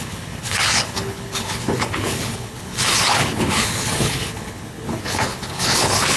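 Sheets of printed paper rustling as a stack of handouts is leafed through, in several short rustles.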